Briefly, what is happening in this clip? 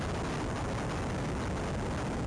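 Loud, steady wind buffeting on the microphone mounted on a Greenpower electric race car running at speed, mixed with road rumble from the tyres.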